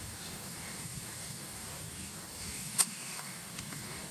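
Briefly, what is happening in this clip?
Low, steady rumble of a Boeing 737-800's jet engines from a distance as the airliner rolls along the runway after landing.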